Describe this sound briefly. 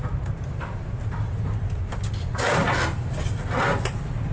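Stiff, dry wood veneer sheets rustling as they are handled.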